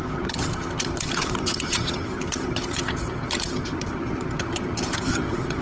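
Thin clear plastic card sleeve crinkling and crackling in the hands as a trading card is slid into it, a scatter of small irregular crackles.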